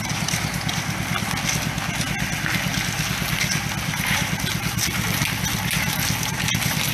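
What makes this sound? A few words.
engine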